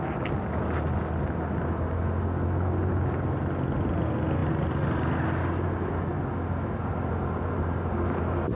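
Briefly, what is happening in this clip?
Steady running noise of a moving vehicle: a low engine hum under road and wind rush on the microphone.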